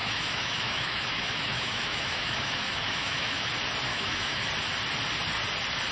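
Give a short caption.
A steady, even hiss of outdoor noise with no distinct events.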